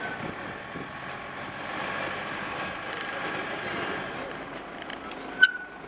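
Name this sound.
traffic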